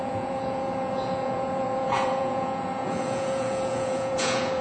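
Steady hum carrying two constant tones over a light hiss, broken twice by short hissing bursts about two seconds apart.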